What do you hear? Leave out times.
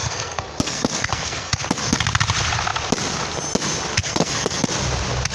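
Aerial firework shells bursting: many sharp bangs and crackles in quick, irregular succession.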